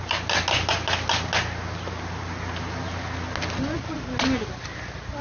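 A machete hacking into the husk of a green coconut: a quick run of about seven sharp strikes, then two single blows a few seconds later. Crows caw near the end.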